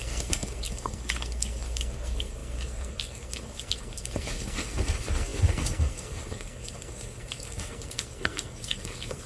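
Two kittens eating soft wet weaning food from a plate: faint, irregular small clicks and smacks of lapping and chewing.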